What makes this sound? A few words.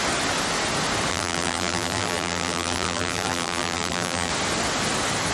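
floodwater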